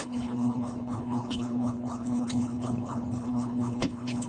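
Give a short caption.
Metal spoon and fork clinking and scraping against a plate as rice and afritada are mixed and scooped, in short irregular clicks. A steady low hum runs underneath.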